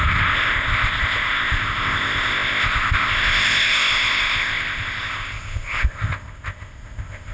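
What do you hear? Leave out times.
Skis hissing and scraping over tracked snow on a fast descent, with wind buffeting the camera's microphone.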